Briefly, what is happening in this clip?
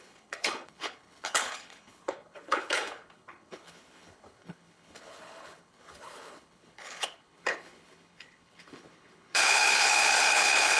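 Knocks and clatter of an oak beam being set up on a sliding mitre saw.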